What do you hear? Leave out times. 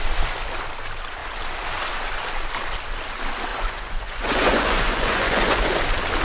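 Wind buffeting the microphone with a steady low rumble, over the rush of small lake waves lapping at the shore.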